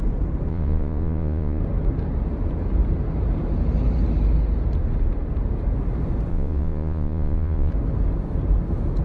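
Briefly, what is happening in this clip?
Steady low rumble of a car driving at highway speed, engine and tyre noise heard from inside the cabin.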